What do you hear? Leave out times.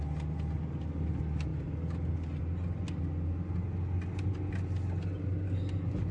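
A 4x4's engine running steadily under load, heard from inside the cab, as the vehicle is pulled by a tow strap up a snowy track. Scattered sharp ticks and knocks sound over it.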